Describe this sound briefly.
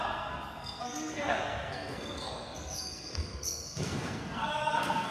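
Basketball game in a large gym: a basketball dribbled and bouncing on a hardwood court, players shouting to one another, and short high squeaks of sneakers on the floor, echoing in the hall.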